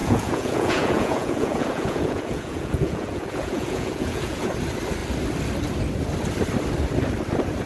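Strong storm wind gusting and buffeting the microphone, with rain falling.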